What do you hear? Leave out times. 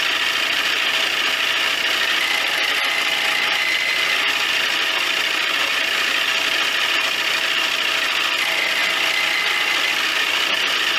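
Mini lathe running under power, turning a metal bar with a steady motor and gear whine and the sound of the cut.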